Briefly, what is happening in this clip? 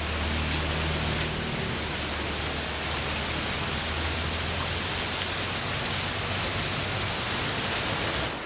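Heavy rain pouring down, a dense steady hiss with a low hum under it in places.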